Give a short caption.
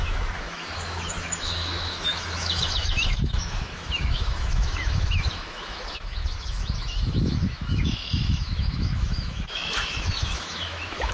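Several songbirds singing and calling, with short chirps and trills, over the faint trickle of a shallow creek and low rumbling on the microphone.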